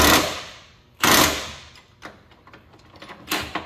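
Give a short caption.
Cordless impact wrench hammering in several short bursts, driving the nuts tight on a planter row unit's bracket bolts.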